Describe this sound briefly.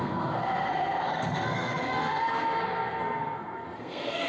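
Volleyball rally in an echoing sports hall.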